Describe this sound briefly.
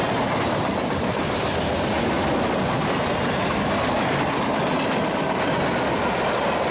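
A long freight train of tank cars and boxcars rolls past at speed, its wheels making a steady rushing rumble on the rails.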